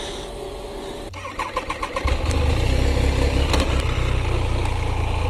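1997 Triumph T509 Speed Triple's three-cylinder engine turning over briefly on the starter, catching about two seconds in and then idling steadily.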